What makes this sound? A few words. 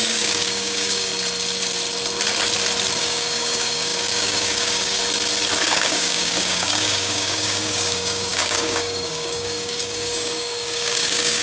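vacuum cleaner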